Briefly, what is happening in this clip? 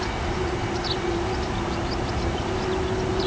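Boeing 737-800's CFM56 jet engines at taxi idle: a steady hum with a held tone. Short high chirps from small birds come through over it now and then.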